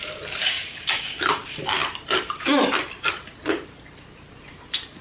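Ice from a fountain-drink cup being crunched between the teeth: a run of sharp crunches, roughly two or three a second, with a brief hum of the voice partway through.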